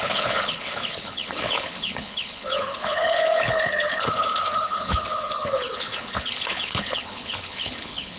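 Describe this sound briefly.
A faint rooster crowing.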